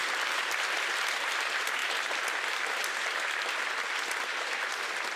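An audience applauding steadily, many hands clapping together in a hall.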